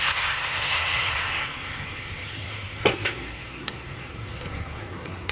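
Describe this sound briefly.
Vegetables in masala sizzling as they fry in oil in a steel kadai, a steady hiss.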